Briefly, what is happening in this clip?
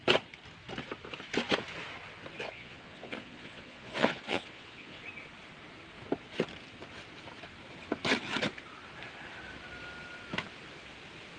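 Plastic snack wrappers crinkling and paper and cardboard rustling and tearing as they are pushed into a metal drum stove, in scattered short bursts.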